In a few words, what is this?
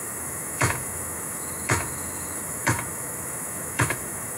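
computer keyboard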